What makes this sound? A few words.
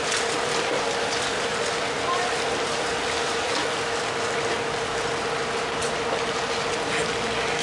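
ambience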